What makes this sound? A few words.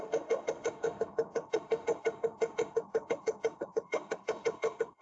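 hammer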